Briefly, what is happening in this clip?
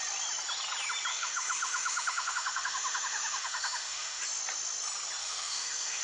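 Outdoor nature ambience.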